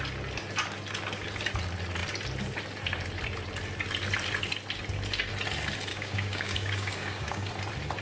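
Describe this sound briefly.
Eggs frying in hot oil in a nonstick frying pan, a steady crackling sizzle of many small pops and spits.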